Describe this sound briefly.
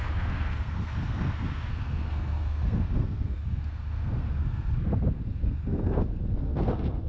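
Strong gusty wind buffeting the microphone: a constant heavy low rumble, with louder hissing gusts swelling in and out.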